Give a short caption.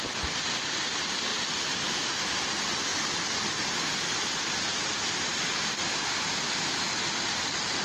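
Steady rush of a waterfall showering down over a rock overhang, heard from close under the falling spray, with the stream rushing over rocks below.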